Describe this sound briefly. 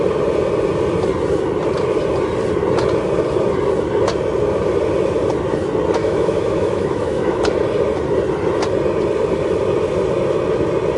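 Gas wok burner roaring steadily under a street-stall wok, with scattered light clicks of a metal spatula or ladle against the wok.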